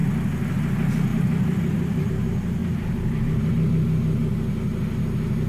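Volvo T5 turbocharged five-cylinder engine idling steadily at about 730 rpm, warmed up, running on a newly fitted MaxxECU engine management.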